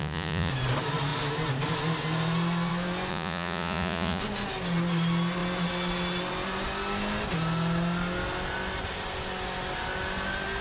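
Skoda Fabia R5 rally car's turbocharged 1.6-litre four-cylinder engine, heard from inside the cabin, pulling hard through the gears: the pitch climbs and drops back sharply at each of several quick gear changes. A few short sharp cracks come with the shifts.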